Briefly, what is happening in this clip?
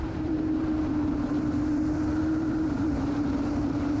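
Motorcycle engine running at a steady cruising speed. Its note holds nearly level with small dips and rises, under heavy wind noise on the microphone.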